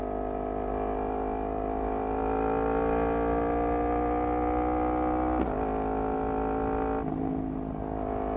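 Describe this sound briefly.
Yamaha MT-10's crossplane inline-four running through a decat exhaust, revs rising slowly in gear.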